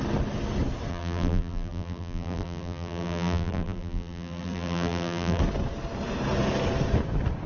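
Air ambulance helicopter flying low overhead: a steady rotor beat over a low engine drone, swelling and fading every couple of seconds as it circles.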